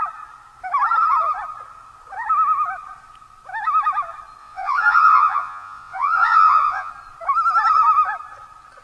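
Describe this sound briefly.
Common loons calling to each other.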